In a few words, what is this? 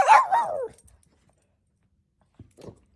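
dog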